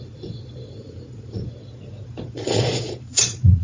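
Soft mouth sounds of sucking an ice lolly, then about three seconds in a short breathy slurp and a single sharp smack as the lolly is pulled from the lips.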